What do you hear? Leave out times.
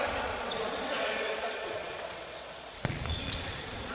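Futsal ball being kicked and bouncing on a sports-hall floor, the knocks echoing in the large hall, with players calling out.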